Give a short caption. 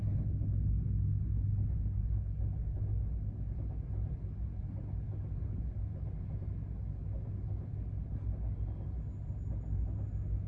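Low, steady rumble of a Shinkansen bullet train rolling slowly past on the tracks below, heard through an open window over the hum of the city.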